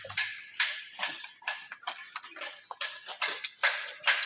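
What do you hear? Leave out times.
Flat stone pieces being chipped and tapped with a hand tool.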